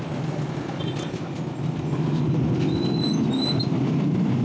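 Metal canopy frame giving short, high squeaks as its poles are handled, a brief one about a second in and a few more around three seconds in, over a steady low rumble.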